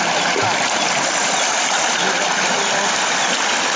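Shallow river running over rocks, a steady rush of flowing water.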